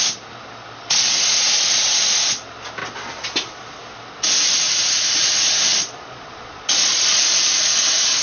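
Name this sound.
spray gun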